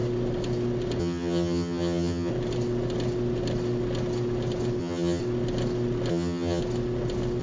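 Ammco brake lathe running steadily with a brake drum spinning on its arbor, the cutter bit just touching the drum's surface and giving a faint, regular ticking scrape: the sign that the bit has reached the drum for the scratch test.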